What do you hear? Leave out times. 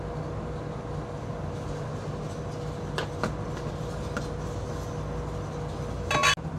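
Clinks and knocks of containers being handled over a stainless steel mixing bowl as flour and cornmeal are poured in. A few light clicks come first.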